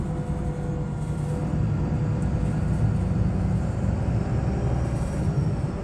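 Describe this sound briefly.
VDL SB200 bus with Wrights Pulsar body heard from inside the saloon while under way.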